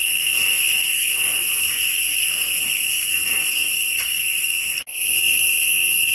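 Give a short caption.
Steady, high-pitched drone of a forest insect chorus, holding constant in pitch.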